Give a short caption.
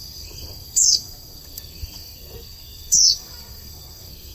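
A caged white-eye (pleci) calling.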